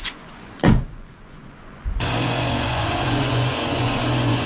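A couple of clicks and a sharp knock, then a cordless drill starts about two seconds in and runs steadily, boring a 1 1/4-inch hole in wood with a spade bit that is not sharp.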